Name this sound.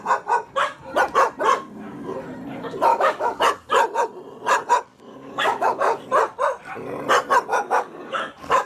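dog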